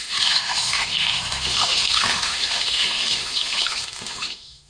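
Water poured from a glass into a non-stick kadhai, splashing over four raw mangoes as the pan fills; the pouring tails off about four seconds in.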